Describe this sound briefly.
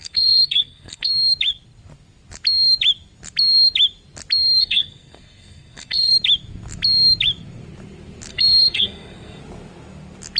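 Caged tailorbird calling loudly and insistently: sharp, high single notes that drop slightly in pitch, repeated over and over, mostly in quick pairs and threes with short gaps between.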